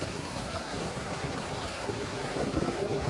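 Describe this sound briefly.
Shallow stream running over rocks, a steady rushing water sound, with wind noise on the microphone.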